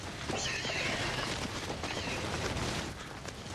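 Film soundtrack of a chase scene: a dense, steady din with shrill animal-like cries gliding in pitch, about half a second to a second in and again just past two seconds.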